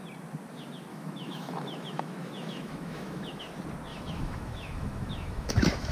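A bird calling repeatedly in short falling chirps over an outdoor background. Just before five and a half seconds in, a sharp splash as a snakehead is dropped into the canal water.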